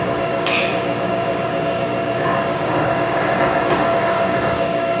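Precision Matthews PM-935TV mill running, its high-speed steel end mill cutting a steel blank: a steady machine whine of several even tones with cutting noise, and two brief sharp high ticks, one about a second in and one near four seconds.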